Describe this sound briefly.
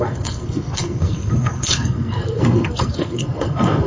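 Eating with the hands: fingers mixing and squishing rice and mutton curry on a steel plate, with chewing and many short clicks and jingles from bangles on the wrists.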